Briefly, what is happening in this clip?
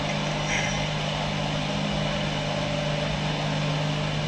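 Steady mechanical hum of a running appliance, with a constant low tone. A few faint light clicks come through it.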